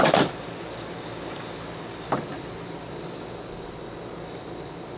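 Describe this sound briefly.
Hard plastic sport-stacking cups clicking and clattering against each other and the mat during a fast timed stack.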